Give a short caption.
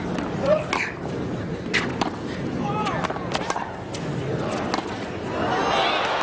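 Tennis rally: racket strikes on the ball and ball bounces as sharp knocks at irregular intervals, over a murmuring crowd.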